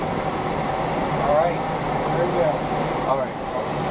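Steady rush of airflow around a glider in flight, heard inside the cockpit, with faint indistinct voices under it.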